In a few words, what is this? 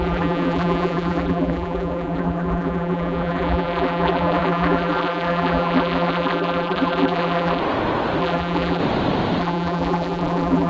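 ocean surf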